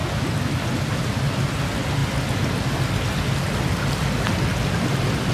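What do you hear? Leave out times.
Small fountain jets splashing steadily into a pond, a continuous rain-like patter of water.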